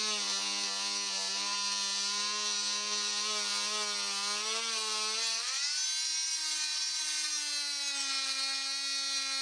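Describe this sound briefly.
Oscillating multi-tool with a round saw blade running and cutting through a wooden plank: a steady buzzing whine.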